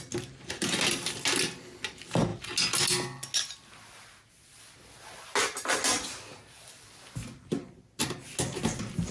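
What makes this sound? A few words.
screwdriver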